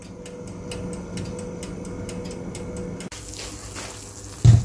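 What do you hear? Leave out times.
A fan-forced oven running with a steady hum and faint ticking.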